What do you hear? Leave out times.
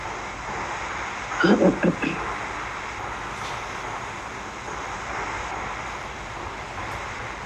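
Steady background noise coming through an open microphone on a video call.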